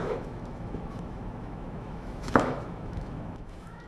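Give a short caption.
Kitchen knife cutting peeled apples into small cubes on a wooden cutting board.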